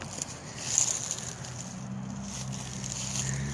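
Scratchy rustling of gloved fingers rubbing dirt off a freshly dug coin. A faint steady low hum joins about halfway through.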